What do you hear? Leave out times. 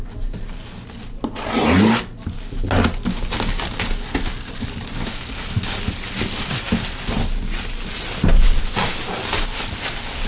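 A cardboard helmet box being opened: packing tearing and plastic wrapping crinkling as the contents come out.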